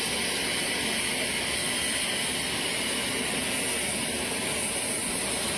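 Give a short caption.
Steady high-pitched whine over a rushing roar from a military transport jet's engines running on the apron.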